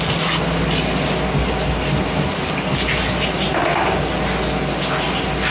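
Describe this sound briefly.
Knife cutting and scraping along an olive flounder's bones as a fillet is freed from the skeleton: soft, wet scrapes and ticks.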